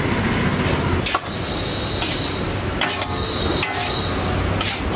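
Metal ladle knocking and scraping against a large iron wok as fried rice is stirred and tossed, about one sharp clank a second, some with a short metallic ring. Under it runs a steady rumble.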